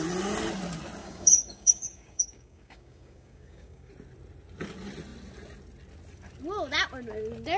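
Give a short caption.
A child's electric moped-style scooter riding past on asphalt.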